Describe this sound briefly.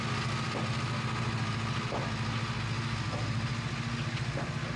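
Tractor engine idling steadily, with a few faint clicks.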